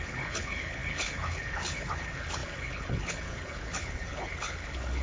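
Hoe blade chopping into garden soil, about eight evenly spaced strikes, one every two-thirds of a second.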